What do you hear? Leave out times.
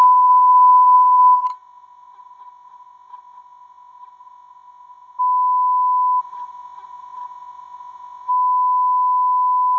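Continuous 1 kHz sine-wave line-up tone, a single pure pitch held at a constant level without a break: the reference tone that accompanies a television test card.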